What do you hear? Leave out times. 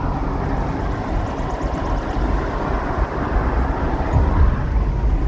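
Car in motion heard from inside the cabin: a steady low rumble of engine and tyre road noise.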